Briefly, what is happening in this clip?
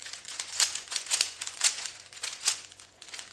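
A plastic 3x3 puzzle cube being turned fast by hand: a rapid, uneven run of dry plastic clicks and clacks as its layers snap round.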